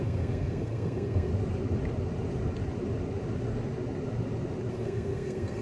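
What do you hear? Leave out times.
Car cabin noise: the engine and tyres give a steady low rumble as the car rolls slowly to a stop.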